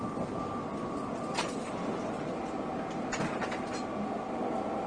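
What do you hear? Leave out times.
Running noise inside a moving passenger train coach: a steady rumble with a few sharp clicks as the wheels cross rail joints and points.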